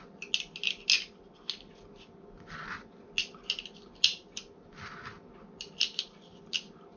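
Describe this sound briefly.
Brass .30-06 cartridges clicking against each other and the steel M1 Garand en bloc clip as they are pressed in one at a time in a staggered stack.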